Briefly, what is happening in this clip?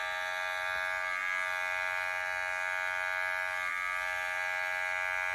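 Cordless electric pet hair clipper running with a steady buzzing hum as it trims a cat's fur.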